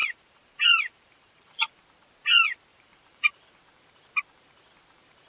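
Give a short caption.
Somali courser calling: three longer falling notes in quick succession.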